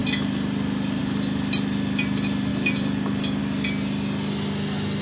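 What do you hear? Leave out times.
Cooking utensils clinking and scraping against a metal pot and a mixing bowl during stirring and mixing, as scattered short clinks over a steady low hum.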